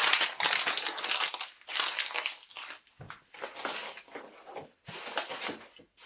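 Packaging rustling and crinkling as a hand digs through a packed box, in irregular handfuls with short pauses between.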